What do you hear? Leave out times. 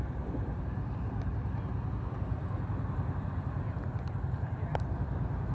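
Steady low engine drone from a vehicle moving slowly.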